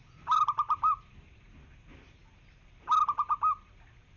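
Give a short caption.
Zebra dove (perkutut) cooing: two short phrases of about five quick staccato notes each.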